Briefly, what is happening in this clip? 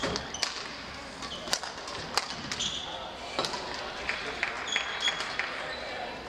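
Badminton rackets striking shuttlecocks on several courts, sharp irregular taps, with occasional short shoe squeaks on the hardwood floor over a steady murmur of voices in the gym.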